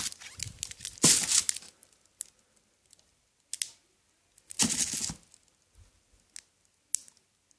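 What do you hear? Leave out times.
Plastic wrapping and cardboard box flaps crinkling and rustling as things are pulled out of the packed box.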